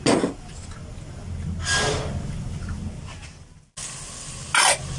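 Aluminium cooking pot knocking against the gas stove's pan support as it is handled: two sharp knocks, one right at the start and one near the end, with a softer scrape between them.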